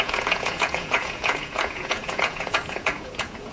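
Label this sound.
clicking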